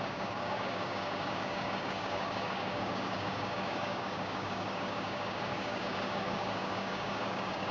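Steady mechanical drone with a low hum and a hiss, even and unchanging throughout.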